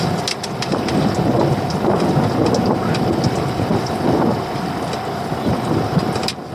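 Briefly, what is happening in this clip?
Wind buffeting the microphone on an open boat, with scattered knocks and rattles of crab pots being lifted and shifted around the deck.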